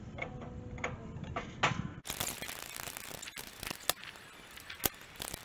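Hydraulic bottle jack in a press being pumped by its handle bar to force a bushing into a pivot bore: irregular metallic clicks and ticks, a few with a short ring, and several sharper clicks in the second half.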